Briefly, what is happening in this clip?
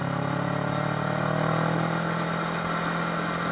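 Kawasaki ER-6n's parallel-twin engine under way, pulling up through the revs in repeated rising sweeps and dropping back at the gear changes.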